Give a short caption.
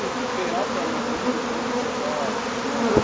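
Steady, dense buzzing hum of a huge Apis mellifera honeybee swarm in flight as it settles onto and moves into a wooden hive box. Three brief ticks stand out over the hum.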